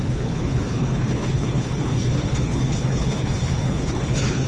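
Steady low hum and rumble of supermarket background noise, with a brief rustle about four and a half seconds in as a plastic-wrapped tray of chicken drumsticks is lifted from the case.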